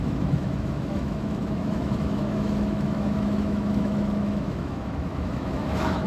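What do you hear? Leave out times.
Car heard from inside the cabin while driving on the highway: a steady low rumble of engine and tyre noise, with a faint steady whine above it and a few light knocks.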